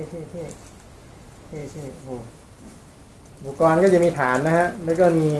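A man's voice, quiet and brief at first, then louder and steady from about three and a half seconds in.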